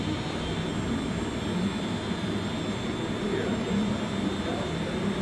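Weiler Omni V220 industrial meat grinder running empty, its stainless auger turning at a raised speed with the grind motor running. The machine noise is loud and steady, with a faint high whine.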